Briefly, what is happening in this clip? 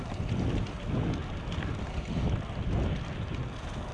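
Wind buffeting a GoPro's microphone while riding a bicycle at speed, a low rumbling rush that swells and dips irregularly. A few light ticks show through.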